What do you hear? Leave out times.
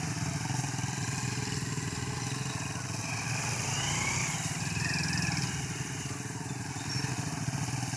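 Motorcycle engines running steadily as the bikes are ridden over dried sesame plants spread on the ground to thresh them.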